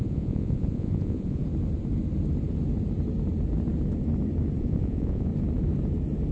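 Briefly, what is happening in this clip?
Jet airliner cabin noise during the climb just after takeoff: the engines at climb thrust and the rushing air give a loud, steady low rumble heard from a window seat over the wing.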